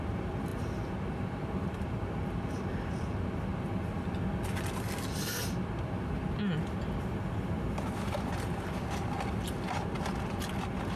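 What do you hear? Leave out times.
Close-up eating sounds: chewing a fast-food burger, with scattered soft clicks, crunches and a paper-wrapper rustle, over a steady low hum in the car.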